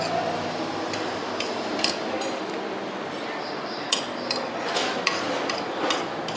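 Metal spoon clinking and scraping against a plate: scattered sharp clinks, coming more often from about four seconds in.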